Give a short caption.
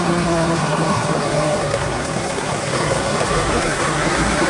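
Suzuki Grand Vitara 2.0 TD turbodiesel engine running steadily at low revs under load as the 4x4 crawls up a steep rocky dirt track, its pitch drifting slightly up and down.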